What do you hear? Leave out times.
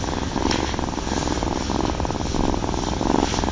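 Kitten purring softly and steadily, with a few faint clicks from being handled.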